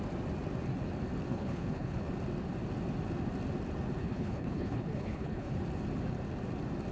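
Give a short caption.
Steady cabin noise of an Airbus A380 in cruise: a constant low rush of airflow and engine hum.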